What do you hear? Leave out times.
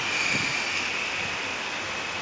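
Road traffic: a car passes close by.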